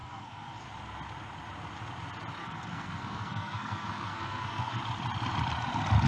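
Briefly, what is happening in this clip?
OO gauge model trains running on the track.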